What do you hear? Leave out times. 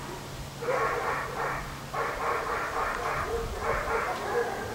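German Shepherd puppies whining and yipping. Short high whimpers come first.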